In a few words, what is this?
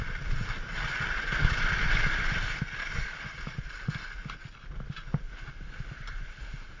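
skis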